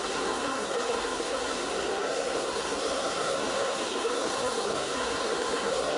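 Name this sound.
hair dryer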